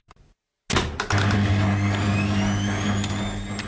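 A few clicks, then a front-loading washing machine starts about a second in and runs with a steady low hum and a high whine rising in pitch.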